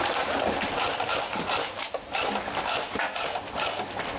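Airsoft gunfire: irregular sharp clicks and snaps, several a second.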